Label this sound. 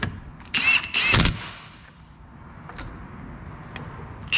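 impact wrench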